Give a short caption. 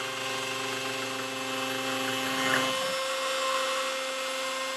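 CNC router running a slab-flattening toolpath.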